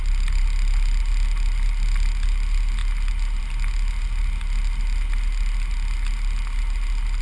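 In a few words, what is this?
truck engine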